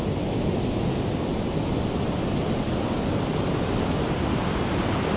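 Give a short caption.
Ocean surf.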